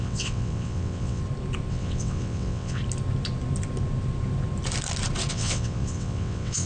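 A person chewing and biting into crispy fried food: soft wet chewing clicks, with a burst of loud crunching about four and a half seconds in and a sharp click near the end.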